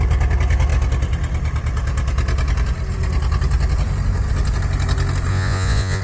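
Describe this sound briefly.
Mitsubishi Canter dump truck's diesel engine running.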